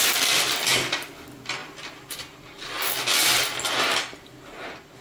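Handling of a crocheted T-shirt-yarn handbag and its metal chain strap: soft rustles with light chain and clasp clinks, in several short bursts, the loudest a little under three and a half seconds in.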